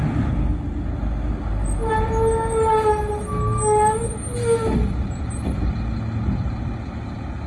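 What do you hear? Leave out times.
Mack LEU front-load garbage truck's engine running as it pulls away.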